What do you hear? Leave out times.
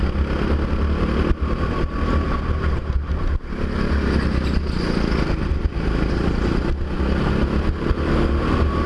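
Go-kart engine running hard around the track, heard on board.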